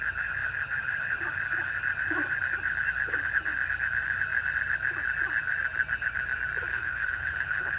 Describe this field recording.
Sound of insects, Frogs chirping, Ecological pool, Zoom H2n MS+XY